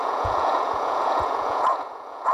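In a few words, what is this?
dog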